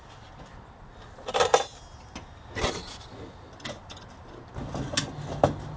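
Hand-fitting a new brake line in a car's engine bay: a few sharp metallic clinks and rattles as the line is bent and knocks against nearby parts, the loudest about one and a half seconds in, with rustling near the end.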